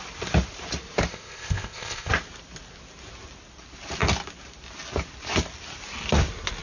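Irregular knocks and scuffs on rock, about seven in all and unevenly spaced, the loudest a sharp knock about six seconds in, from someone moving through a small limestone cave passage.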